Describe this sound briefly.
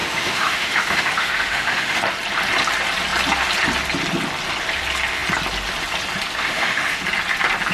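Rohu fish steaks shallow-frying in hot oil in a nonstick pan, sizzling and crackling steadily.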